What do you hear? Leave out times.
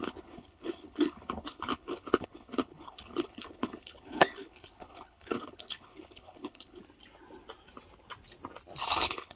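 Close-miked crunching and chewing of crispy chicharon bagnet (deep-fried pork rind): a steady run of crisp cracks.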